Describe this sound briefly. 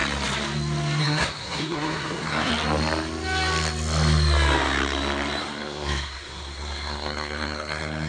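Align T-Rex 700 DFC electric RC helicopter flying 3D aerobatics: rotor blades beating and a steady high whine, with the pitch sliding up and down and the loudness swelling and fading as it swoops past and through manoeuvres.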